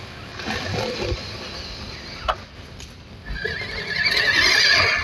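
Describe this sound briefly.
Small RC crawler trucks' electric motors and gearboxes whining in spurts as the trucks drive over dirt and dry leaves, with the rustle and crunch of the tyres.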